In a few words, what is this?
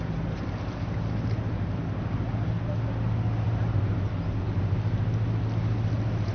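boat engine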